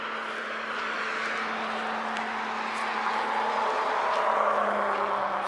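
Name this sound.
traffic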